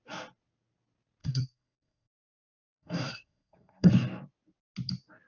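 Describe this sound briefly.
A man's short sighs and murmurs under his breath, about nine brief sounds with dead silence between them, as heard over a video call.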